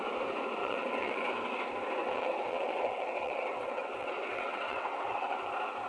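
Steam-hauled passenger train running away along the line: a steady rumble of the coaches on the rails, easing slightly near the end as it recedes.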